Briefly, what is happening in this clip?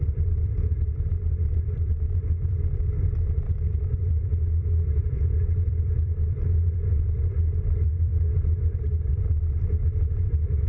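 Loud, steady low rumble of wind on the microphone and tyres rolling on asphalt, picked up by a camera mounted on a road bike's handlebars while riding.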